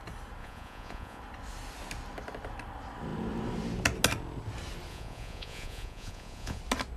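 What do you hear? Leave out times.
Scattered taps on a laptop keyboard and mouse clicks.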